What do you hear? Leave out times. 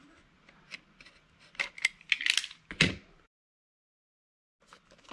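Plastic shrink wrap crinkling and tearing as it is pulled off a new, sealed VHS tape box, with scattered sharp clicks and taps as the box and tape are handled.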